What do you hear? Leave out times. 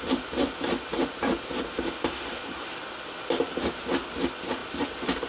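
Hand Phillips screwdriver turning a screw out of a metal intercom door station's faceplate.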